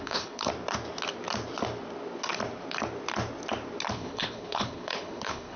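Fingertips poking and pressing clear PVA-glue slime in a plastic tub, making a quick run of sharp sticky clicks and pops, about three a second.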